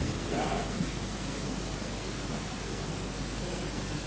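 Steady hiss with a low electrical hum from the hall's sound system, with a faint voice briefly in the first second.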